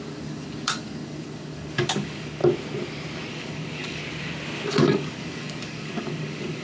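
Scattered light clicks and knocks of a KitchenAid stand mixer's plastic-and-metal motor housing being handled and set down onto the gear assembly and stand. The loudest knock comes about four and a half seconds in. The housing is not yet sitting down flat, because the gears are not meshing.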